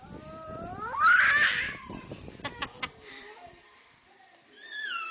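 A small child's high-pitched squeal that rises steeply in pitch over about a second and is loudest near its top, over the rumble of the phone being handled. A few sharp clicks follow, and a second call gliding down in pitch begins near the end.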